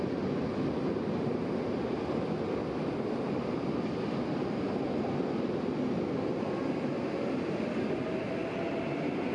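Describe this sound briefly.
Electric multiple unit of the Stadler FLIRT type moving through a station: a steady rumble of wheels on rail and running gear.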